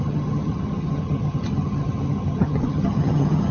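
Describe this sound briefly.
Johnson Controls gas furnace running with a steady low hum during its third ignition try.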